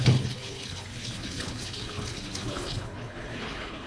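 Water running from a tap into a sink while hands are washed under it. A short thump comes about a quarter second in.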